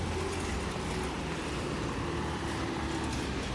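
Steady street noise with a small goods truck's engine running as it drives past.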